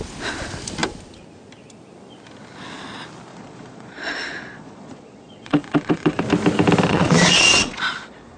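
A woman's shaky breathing and soft gasps, then a rapid rattling run of about ten clicks a second that builds for about two seconds to a loud peak and stops sharply.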